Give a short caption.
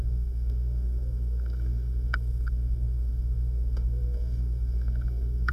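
Small precision screwdriver driving a tiny screw into a laptop screen's mounting bracket: scattered light clicks and short runs of fine rapid ticking as the screw turns.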